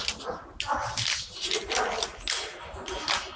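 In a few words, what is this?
paper bag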